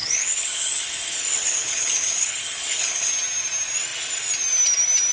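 Dental drill whining at a high pitch: it spins up sharply at the start, then holds a steady whine that wavers slightly. The pitch dips a little near the end and climbs back up.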